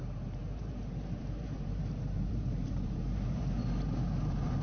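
Low rumble of an approaching motor vehicle, growing steadily louder, with a short high chirp right at the start.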